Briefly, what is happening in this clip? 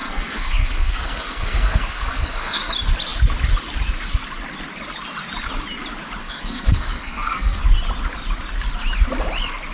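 Riverside ambience.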